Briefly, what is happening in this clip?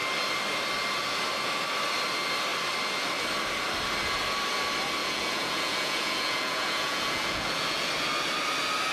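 Air Force One's jet engines running.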